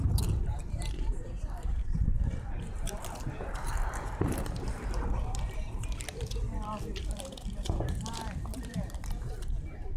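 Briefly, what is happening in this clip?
Aerial fireworks going off: a few sharp bangs.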